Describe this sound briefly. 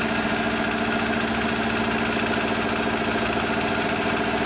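Test engine idling steadily at about 900 rpm on conventional throttle-butterfly control, with an even, unchanging note.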